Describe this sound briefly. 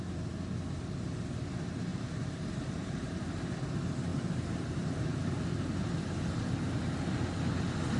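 Kubota DC93 combine harvester running steadily as it cuts and threshes rice: the diesel engine and threshing machinery make a loud, continuous drone.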